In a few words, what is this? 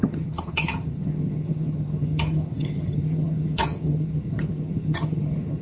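utensils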